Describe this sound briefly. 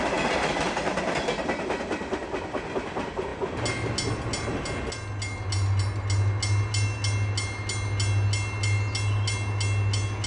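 Freight train of boxcars and tank cars rolling past, its wheels clattering over the rail joints with a steady rumble.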